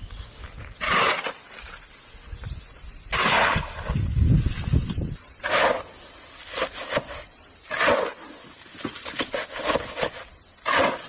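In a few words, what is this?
hoe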